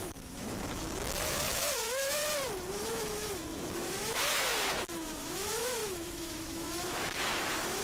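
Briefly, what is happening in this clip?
ImmersionRC Vortex 250 Pro racing quadcopter's brushless motors and propellers whining, heard from the onboard camera, the pitch swooping up and down with the throttle, with bursts of rushing noise.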